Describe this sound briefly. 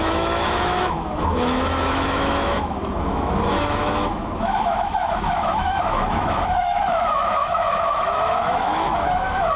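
Nissan Skyline R34 drift car's engine revving hard, its pitch climbing and dropping again and again with throttle and gear changes, heard from inside the cabin.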